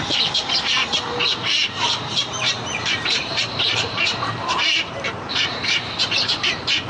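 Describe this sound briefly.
Great egret chicks begging at the nest.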